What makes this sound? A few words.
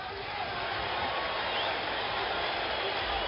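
ring bell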